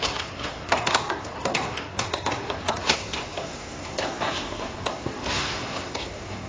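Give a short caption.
Irregular metallic clinks, clicks and knocks of parts and tools being handled on the steel frame of a conveyor needle detector, over a steady low hum.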